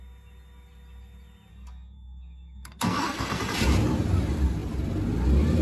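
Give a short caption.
Inboard marine engine being started by key: a faint steady hum.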